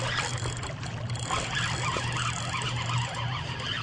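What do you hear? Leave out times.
River current rushing and gurgling close to the microphone, with wind buffeting it.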